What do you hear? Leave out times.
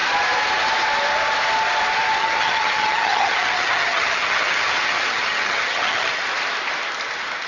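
Large audience applauding, loud and steady.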